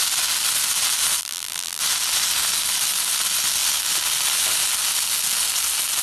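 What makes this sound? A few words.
sizzling meat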